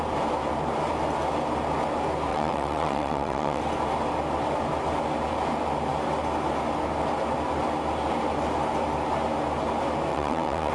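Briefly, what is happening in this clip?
Steam-powered textile mill machinery running steadily and loudly, a dense, even run of rapid mechanical knocking with no pause.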